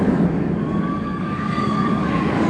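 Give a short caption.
B&M inverted roller coaster train running along its steel track, a loud steady rumble.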